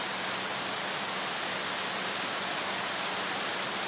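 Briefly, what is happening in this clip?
Heavy rain falling on a corrugated metal roof, a loud, steady, dense hiss that does not let up.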